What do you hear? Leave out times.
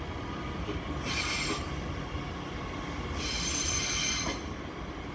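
DB Regio electric multiple-unit train running past, its wheels squealing high-pitched in about five separate spells.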